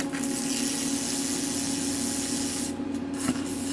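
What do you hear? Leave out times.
Carbon arc lamp burning with a steady hiss as the arc is struck between its carbon electrodes, over a low steady hum from the power supply and fan.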